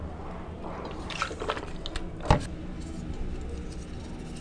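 Drinking gulps from a bottle, then one sharp knock about two and a half seconds in as the bottle is set down on the table, followed by light handling of a drink can.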